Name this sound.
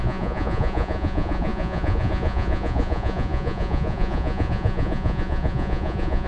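boat engine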